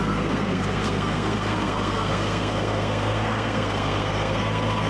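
Diesel engine of an LS XR4040 compact tractor running steadily at a constant low speed.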